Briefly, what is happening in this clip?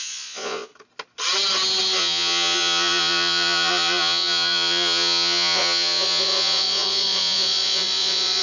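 Corded Ryobi jigsaw cutting round speaker holes in a plywood board. It runs at a steady whine with a rasping hiss in four long runs.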